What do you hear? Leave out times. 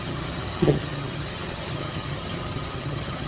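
Piston pin hone running steadily, its motor and spinning honing mandrel humming as a piston's pin bore is worked on the stone to open up a pin fit that was too tight. A few sharp clicks or knocks break in.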